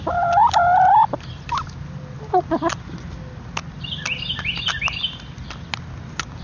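Backyard hens calling while they peck at a frozen corn treat: one drawn-out call about a second long near the start and a few shorter clucks later, with sharp taps of beaks on the ice. A quick run of high chirps comes about halfway through.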